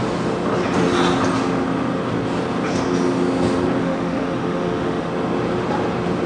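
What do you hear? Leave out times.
Steady drone of food-processing machinery, several tones at once, with a few sharp clicks and knocks.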